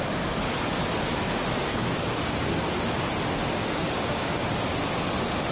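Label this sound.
rushing noise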